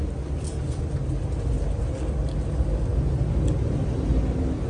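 A steady, low engine rumble runs throughout.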